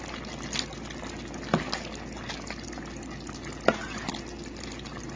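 A thick, wet stew of ground beef and vegetables sloshing as a plastic spoon stirs and scoops through it in a steel pot. Three light clicks of the spoon knocking the pot come about a half, one and a half and three and a half seconds in.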